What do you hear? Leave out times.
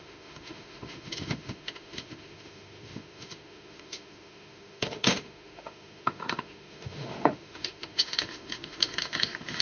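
Irregular sharp metallic clicks, taps and scrapes of a screwdriver and small hand tools working on a subwoofer amplifier's circuit board and heatsink, with a faint steady hum throughout.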